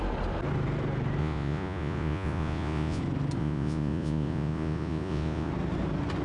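Steady street traffic with an engine humming steadily, and a few sharp clicks of kitchen scissors snipping steamed rice rolls about three to four seconds in.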